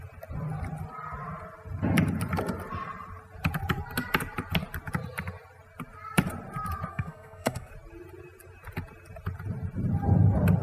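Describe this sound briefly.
Typing on a computer keyboard: irregular key clicks as code is typed.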